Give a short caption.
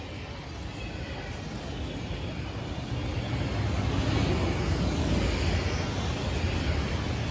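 Long freight train of autorack cars rolling past.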